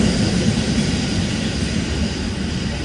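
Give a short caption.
ЭД2Т electric multiple unit approaching and passing close by: the rumble of its wheels on the rails grows, with two short high-pitched whistle blasts as it nears.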